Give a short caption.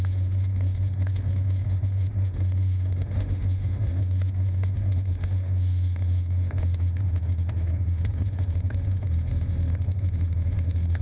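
Road noise of a bicycle riding a wet path, picked up by a GoPro Hero 2 clamped to the seat post: a loud, steady low rumble.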